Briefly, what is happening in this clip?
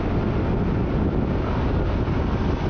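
Steady wind noise on the microphone of a moving motorcycle, with the motorcycle's engine running and road traffic around it.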